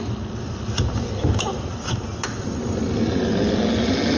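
Electric trolling motor (Minn Kota Traxxis 70) on a test run, running low and faint after winding down, with several sharp clicks. From about three seconds in, it speeds back up and its hum rises in pitch.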